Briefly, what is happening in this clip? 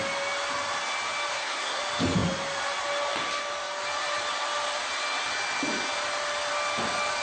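Drywall screw gun motor running with a steady whine.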